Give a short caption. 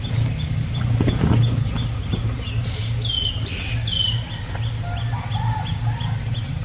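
Outdoor ambience: birds calling now and then over a steady low hum, with a few sharp light clicks.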